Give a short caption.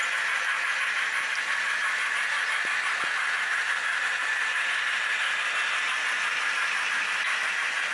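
Model train running on the layout track, pulling boxcars: a steady whirring of the locomotive motors and wheels on the rails, with a fine rapid clicking.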